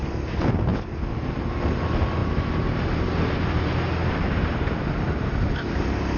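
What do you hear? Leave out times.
Racing kart engine running hard under the driver's seat, with wind buffeting on the onboard microphone.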